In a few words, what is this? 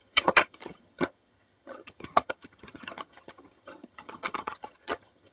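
tool handling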